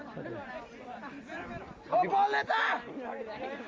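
Voices of a group of people chattering, with one louder voice about two seconds in.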